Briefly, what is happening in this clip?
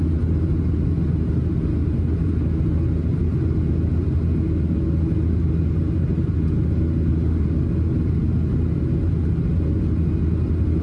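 Steady, loud low drone inside the cabin of a Boeing 737-800: its CFM56-7B jet engines and the airflow around the fuselage, running evenly with no change in pitch.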